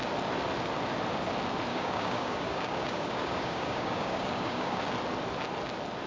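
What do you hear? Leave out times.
Steady, faint hiss of an open microphone's background noise.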